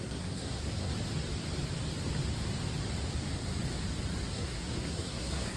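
Tibumana Waterfall's falling water: a steady, even rush, heaviest in the low end.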